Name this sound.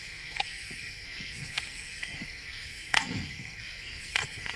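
insect chorus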